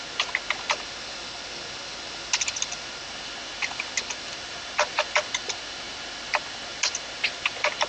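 Computer keyboard being typed on: separate clicky keystrokes in short, uneven bursts with pauses between them.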